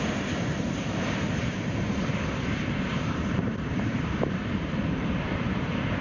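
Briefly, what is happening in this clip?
Airbus A320's twin turbofan engines at takeoff thrust during the takeoff roll.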